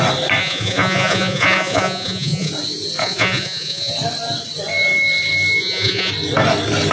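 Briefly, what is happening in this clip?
Wooden spoon stirring chopped garlic in melted butter in a granite-coated nonstick frying pan, scraping and tapping against the pan in irregular strokes.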